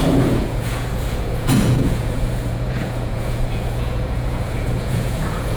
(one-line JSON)
{"title": "將軍漁港海鮮魚市, Jiangjun Dist., Tainan City - Seafood fish market", "date": "2018-05-08 15:47:00", "description": "In the Seafood fish market, Birds sound, Finishing the goods", "latitude": "23.21", "longitude": "120.09", "altitude": "2", "timezone": "Asia/Taipei"}